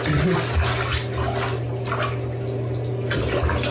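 Water splashing in a bathtub as a dog is washed and rinsed. It starts with a sudden loud splash, then a steady wash of water.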